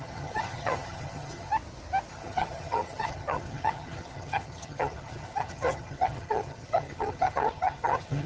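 Birds chirping: quiet, short notes that each drop in pitch, coming irregularly two or three a second and crowding together in the second half.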